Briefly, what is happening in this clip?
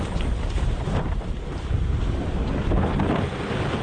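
Wind buffeting the microphone in a steady low rumble, with scattered short rustles and knocks from large woven seed sacks of plastic decoys being handled and loaded into a trailer.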